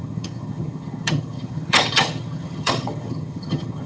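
A few sharp metallic clicks and clinks, about four spread over two seconds, from hand tools and fittings against the underside of a Cub Cadet XT1 lawn tractor while the pulley's flange nut is started. A faint steady hum runs underneath.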